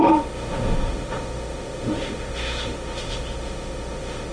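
A short, loud burst just after the start, then faint rustling and small ticks of hands pulling thread through a boar cape as the stitching around the eye is finished, over a faint steady hum.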